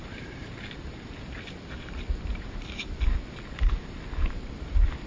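Bull shark thrashing in shallow water beside a concrete edge: a run of dull thumps and splashes over the second half, about six in all.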